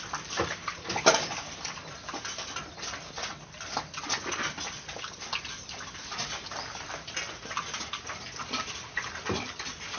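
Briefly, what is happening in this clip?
A dog eating mushy food from a steel bowl: irregular wet lapping and chewing, with scattered clicks and knocks.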